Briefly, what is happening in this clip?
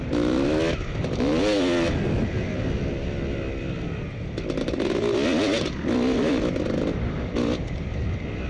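Off-road dirt bike engine, heard from the rider's helmet, revving up and easing off again and again as the throttle is worked along a twisting trail, with short knocks and clatter from the bumps.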